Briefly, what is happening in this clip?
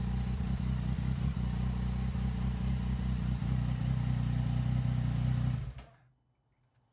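2019 Yamaha XSR900's 847 cc inline three-cylinder engine idling steadily.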